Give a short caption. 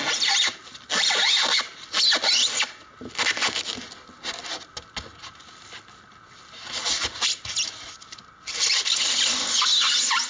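A sharp knife sawing through a thick block of styrofoam, the foam squeaking with each stroke. The strokes come in runs with a few short pauses.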